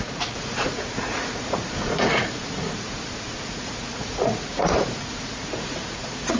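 Scattered clicks and knocks from handling a drill-press milling setup and its table crank handle, the loudest a sharp knock about four and a half seconds in.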